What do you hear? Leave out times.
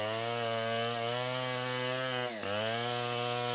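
Stihl two-stroke chainsaw cutting through a felled log, its engine note dipping and recovering again and again as the chain bogs under load.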